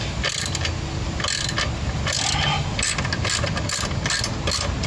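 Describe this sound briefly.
Hand socket ratchet clicking as a 12 mm bolt on a motorcycle's rear drum brake is backed out.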